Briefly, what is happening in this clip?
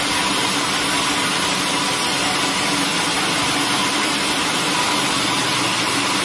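Large vertical band saw ripping a thick hardwood slab: a loud, steady noise of the blade cutting through the wood.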